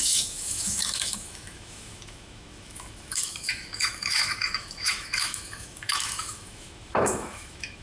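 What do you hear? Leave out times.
Hands working a Retsch bead-beater mill after its run: the plastic lid is opened and the tube holder's clamp is unscrewed and removed.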